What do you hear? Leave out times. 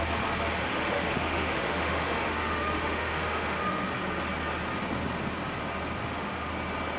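A large vehicle's engine idling steadily with a continuous low hum.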